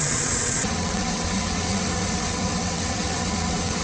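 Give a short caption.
Jet engines and rushing air inside a Su-25 attack jet's cockpit, a loud, steady noise with a few held tones. A high whine sits over it in the first part, and the sound shifts abruptly a few times as the footage cuts between flights.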